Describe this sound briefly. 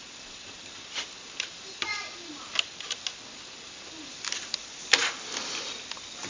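Scattered small clicks and taps of fingers pushing rubber bands down over the pegs of a plastic bracelet loom, irregular throughout.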